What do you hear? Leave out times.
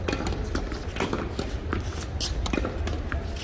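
Tennis balls being struck with rackets and bouncing on a hard court during a rally.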